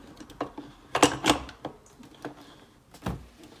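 Portafilter of a Mr. Coffee steam espresso machine clicking and knocking against the brew head as it is seated and twisted to lock, with a loud cluster of clicks about a second in and a dull thump near the end.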